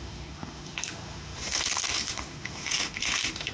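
A small clear plastic bag of .357 air-gun pellet slugs being handled: the plastic crinkles in a few short bursts, the main ones about one and a half and two and a half seconds in.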